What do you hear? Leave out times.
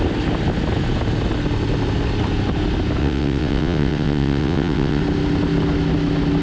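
Four-cylinder superbike engines running under way over a steady rushing noise.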